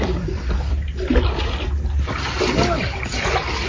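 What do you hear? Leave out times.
Liquid sloshing inside a clay butter churn as it is rocked back and forth to churn yogurt, in a series of uneven soft swishes.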